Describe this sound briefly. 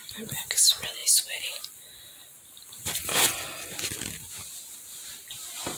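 A quiet whispered voice with rustles and knocks from a handheld phone being moved around.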